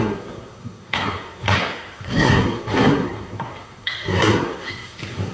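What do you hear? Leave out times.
Slabs of slate clattering and knocking against each other and the walking stick's tip as they are set and shifted around it by hand.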